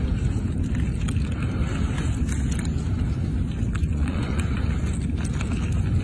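Fox squirrel gnawing at a nut in the shell: irregular small clicks and scraping. A steady low rumble runs underneath and is louder than the gnawing.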